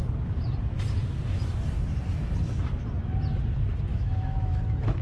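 Steady low rumble of SUV engines idling, with a sharp click about a second in and another near the end.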